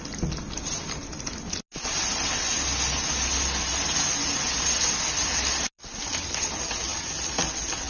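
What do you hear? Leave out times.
Masala paste sizzling loudly in hot oil in a frying pan, a dense, steady high hiss. After a sudden break it turns quieter.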